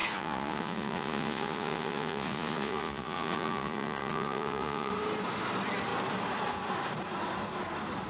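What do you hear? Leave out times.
The 42 hp C-135 engine of a forklift converted from an International 201 swather running steadily, its pitch rising and falling slightly.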